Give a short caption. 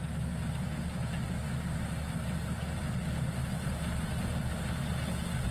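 Maxxi Bimo 102L rice combine harvester running while it harvests standing rice: a steady mechanical drone of engine and machinery that grows louder as it comes closer.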